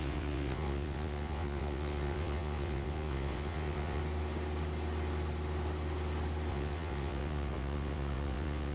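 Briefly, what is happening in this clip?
Wooden riverboat's engine running steadily under way, a loud even hum over a constant hiss of water and wind rushing past.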